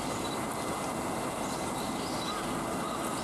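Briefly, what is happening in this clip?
Steady outdoor background noise, a low even hiss, with a few faint clicks.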